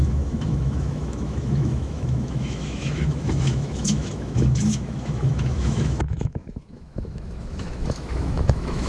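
Wind buffeting the microphone over open water, a rough, gusty rumble that dips briefly about six and a half seconds in.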